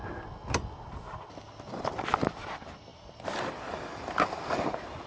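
Clicks, scrapes and rattles of a homemade dash-mounted choke control and its linkage being pulled and pushed by hand. There is one sharp click near the start, then rattling clicks in three spells about a second apart.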